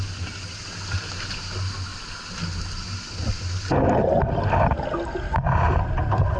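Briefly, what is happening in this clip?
Water gurgling and bubbling.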